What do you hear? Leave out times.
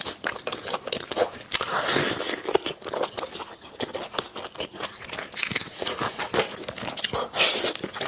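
Close-miked eating: a person biting into and chewing saucy braised beef rib meat and rice, a continuous run of wet, sticky mouth clicks with now and then a louder bite.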